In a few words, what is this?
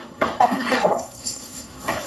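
dog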